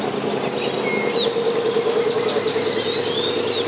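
An engine running steadily at low revs, with birds chirping over it, a quick run of chirps about halfway through.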